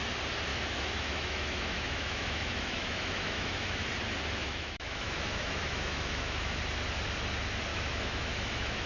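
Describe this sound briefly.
Auto shredder residue processing line running: a loud, steady industrial machine noise from the conveyors, separators and air-handling equipment.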